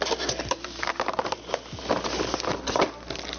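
Cardboard crackling, scraping and clicking as an advent calendar's cardboard door is pushed open and a small boxed product is pulled out. Irregular sharp clicks throughout, with one louder snap near the end.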